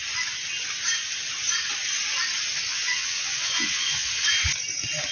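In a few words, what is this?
animal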